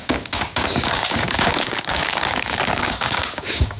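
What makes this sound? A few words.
paper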